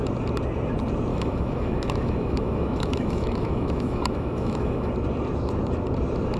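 Steady road and engine noise of a car cruising on a concrete motorway, heard from inside the cabin, with faint irregular ticks over the low hum.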